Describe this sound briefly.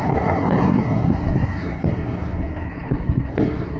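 Fireworks exploding, about a dozen sharp bangs at irregular intervals.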